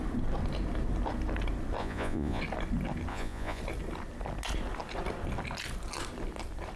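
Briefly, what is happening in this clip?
A man chewing a large mouthful of puri and mutton curry close to the microphone, with many irregular sharp mouth clicks.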